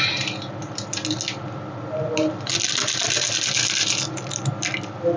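Metal spatulas scraping and chopping on a rolled-ice-cream cold plate: a few scattered strokes, then a fast run of quick strokes for about a second and a half in the middle, and a few more near the end.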